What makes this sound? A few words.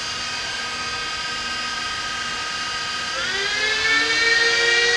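cooling fan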